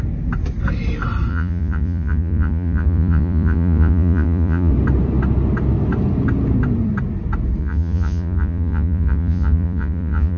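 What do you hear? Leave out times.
Heavy truck's diesel engine running, heard inside the cab as the truck moves off.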